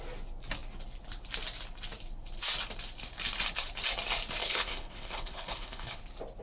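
Foil trading-card pack wrapper crinkling and being torn open by hand, loudest about two and a half seconds in and again near five, after a sharp tap at the very start.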